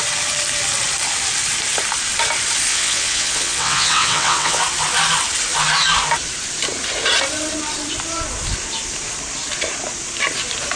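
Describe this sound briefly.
Sour pomegranate seeds and sliced onions frying in oil in a black pan, with a steady sizzle, as a wooden spoon stirs them.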